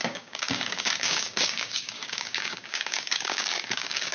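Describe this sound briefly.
A foil blind-box bag crinkling and crackling as hands crumple and tear it open.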